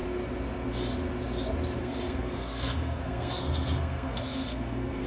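Hand chain of a chain block being hauled, the links running through the block in repeated pulls about two or three a second, starting about half a second in, while it lowers a ship main engine's crosshead pin. A steady low machinery hum runs underneath.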